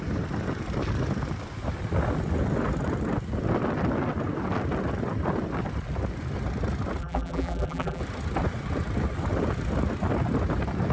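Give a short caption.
Motorcycle running steadily along a road, its engine noise mixed with wind buffeting the microphone.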